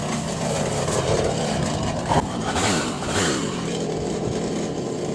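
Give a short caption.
Husqvarna chainsaw running and cutting limbs, its revs rising and falling over and over.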